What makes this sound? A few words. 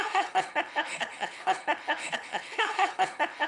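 laughter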